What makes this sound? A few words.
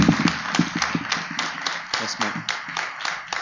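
applause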